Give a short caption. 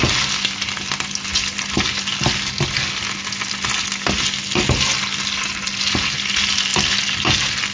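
Strips of pork roll (pâté de porc) sizzling in oil in a nonstick frying pan.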